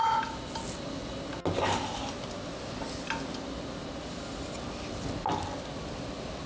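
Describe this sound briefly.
Chef's knife knocking on a wooden cutting board in scattered, irregular strokes as bell peppers are diced.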